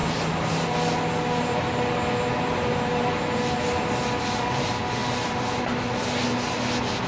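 Steady machine noise from an automated leather-cutting table: a hum with several held tones, overlaid by repeated hissing swishes.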